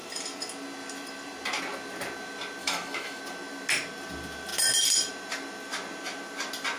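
Metal clinks and taps of braided stainless-steel flexible hoses and their threaded fittings being handled at the water connections of an instant gas water heater, with the loudest jingling rattle about four and a half seconds in. A steady hum runs underneath.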